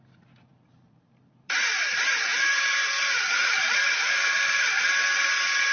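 Homemade electric chainsaw, a 775 DC motor driving the chain through a GT2 belt, running at speed: a loud, steady, high whine with hiss. It starts abruptly a little under two seconds in and stops just before the end, after a short near-silent stretch at the start.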